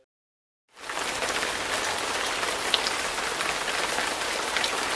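Steady rain falling on a wet street, coming in about a second in after a brief silence, with a few faint sharper drop ticks.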